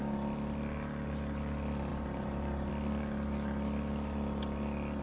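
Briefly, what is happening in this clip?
A 25-horsepower outboard motor on an inflatable dinghy running steadily under load, towing a 20-ton sailboat lashed alongside.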